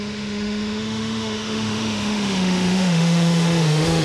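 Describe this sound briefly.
Turbocharged diesel pickup truck engine at full throttle under the load of a pulling sled.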